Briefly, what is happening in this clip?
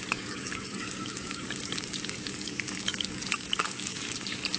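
Small fish frying in hot oil in an iron wok: a steady sizzle dotted with many small pops and crackles.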